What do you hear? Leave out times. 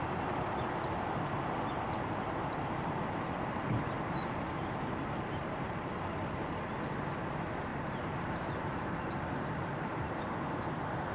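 Fire engine idling: a steady engine rumble with a low hum.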